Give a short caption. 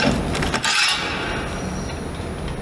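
Heavy steel parts clanking on an excavator undercarriage assembly line: a few sharp metallic knocks.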